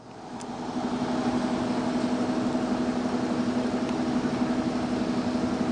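City bus diesel engine idling with a steady hum that holds one pitch, fading in over the first second.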